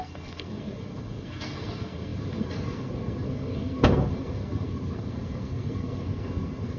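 Gas hob burner running under an aluminium stovetop espresso maker, a steady low rumble of flame. A few sharp clicks come near the start, and one loud knock about three and a half seconds in.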